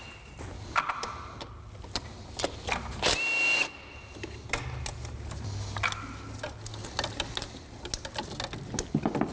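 Cordless ratchet with an E12 Torx socket spinning out bracket bolts in short bursts of motor whine, the longest about three seconds in. Light clicks and knocks of loosened parts and tools being handled follow.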